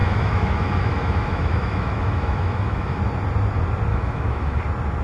897e AB quiet train passing 16 15 22-02-27 MixPre-515
This is a stereo recording of a quiet modern train passing.
The recording position was below the tracks, as the tracks were on the embankment.
897e AB KRAKÓW quiet train passing 16_15 22-02-27 MixPre-515
modern-train, tracks, railroad, train, quiet-train